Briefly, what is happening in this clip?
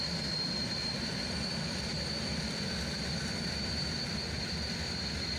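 A locomotive hauling a long rake of hopper wagons rolling past, the wheels rumbling on the rails.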